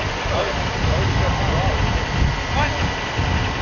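Outdoor ambience: a steady low rumble with faint voices talking in short phrases over it.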